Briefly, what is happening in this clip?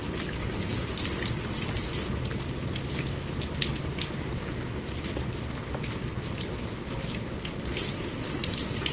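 Steady medium-to-hard rain falling, an even hiss with many individual drops ticking sharply through it.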